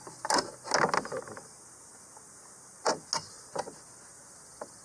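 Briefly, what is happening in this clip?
Hand tools working on an RV roof vent lid: a screwdriver turning a screw into the lid's metal hinge bar, with small clicks and knocks of tools against metal and plastic.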